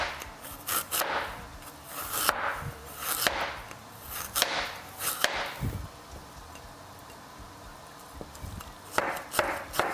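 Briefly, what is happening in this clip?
Cleaver slicing peeled ginger on a plastic cutting board.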